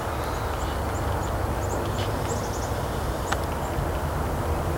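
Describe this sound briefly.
Woodland ambience: small birds giving short, high chirps scattered through, over a steady low rumble.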